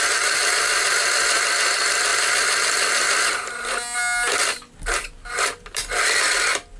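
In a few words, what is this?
sewing machine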